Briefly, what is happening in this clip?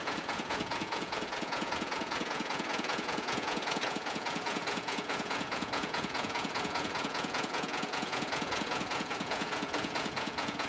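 Diesel engine, a converted generator engine, running steadily with a rapid, even firing beat while it drives a sugarcane crusher's rollers as cane is fed through.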